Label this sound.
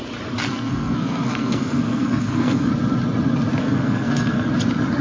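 pellet smoker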